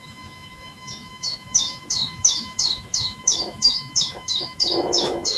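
Recorded common chiffchaff singing: a faint, even run of short high notes, about three a second, starting about a second in.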